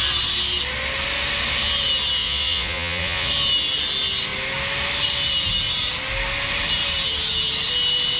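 Metal tubing of a steel frame being sawn by hand: repeated rasping strokes, about one a second, each with a faint ringing tone that rises and falls.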